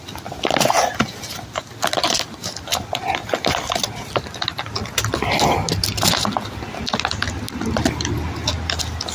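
Heavy plastic MRE pouch crinkling and crackling in the hands, with irregular sharp crackles as it is gripped and pulled at to tear it open without a knife.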